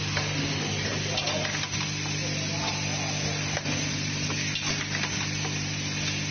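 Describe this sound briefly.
Automated in-line screw assembly machine running: a steady low hum with scattered sharp mechanical clicks and clacks from its moving stations.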